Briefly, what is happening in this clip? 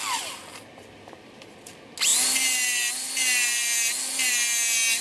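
Angle grinder grinding steel bolt ends down flush with an aluminium bell housing's mating surface, its whine dipping in pitch in an even rhythm as it bites under load.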